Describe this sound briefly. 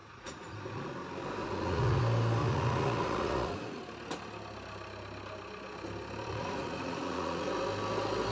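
JCB backhoe loader's diesel engine running and revving up and down under load as the machine digs, with louder surges several times and an occasional sharp knock.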